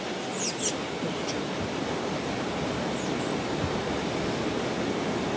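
Steady rushing wind noise with a couple of faint high chirps about a second in.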